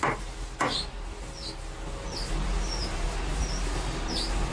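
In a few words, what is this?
wood knocking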